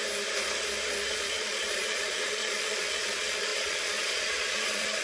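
NutriBullet personal blender running steadily at full speed, blending a smoothie, with a steady motor hum. It cuts off near the end as the cup is released, and the sound winds down.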